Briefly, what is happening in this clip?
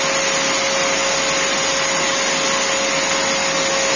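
Electric air pump running steadily while inflating an inflatable boat: an even, loud rushing hiss with a constant whine.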